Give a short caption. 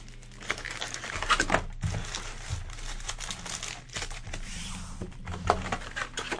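Foil wrappers of Topps Chrome hobby packs crinkling and rustling in quick, irregular handling as the packs are pulled from the box and shuffled in the hands.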